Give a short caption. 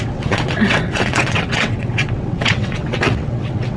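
Irregular crinkling, rustling and sharp clicks of small items and packaging being handled by hand, over a steady low hum.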